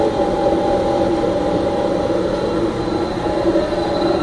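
Emrax 228 axial-flux electric motor spinning on a test bench under its controller, a steady electric whine of several pitches over a low rumble as the speed profile winds down; the highest tone fades about two and a half seconds in.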